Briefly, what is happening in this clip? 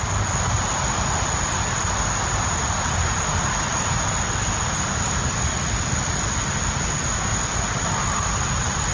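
Insect chorus in a summer field: a faint, unbroken high-pitched trill over a low, even background rumble.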